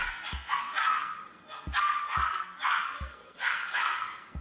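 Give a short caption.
Small puppy barking over and over, about a dozen high, sharp barks in quick pairs and runs: excessive barking.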